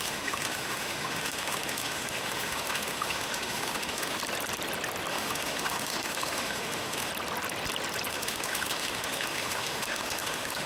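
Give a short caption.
Running water splashing steadily.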